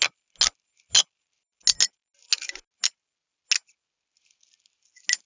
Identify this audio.
Sound effects > Other mechanisms, engines, machines
Glass Shards Moving
The sound of small glass plates and shards moving around. Made by taking the glass plates off of several small lanterns and moving them around. Could be useful for a character digging through glass, petrification, freezing sounds, or any variety of foley for spells.
sharp, window, movement, cracked, glass, shards, icy, ice, shard, freezing, frozen, pane, broken, dropped, petrification, shattered, petrify, statue